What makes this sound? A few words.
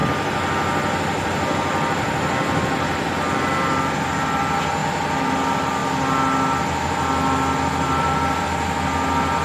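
CNC machine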